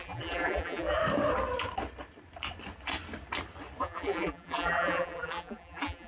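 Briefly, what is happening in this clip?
Close-miked eating of rice and pork curry by hand: wet chewing and lip-smacking with many sharp mouth clicks at an uneven pace.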